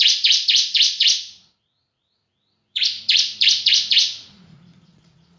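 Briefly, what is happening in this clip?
Bar-winged prinia (ciblek) singing.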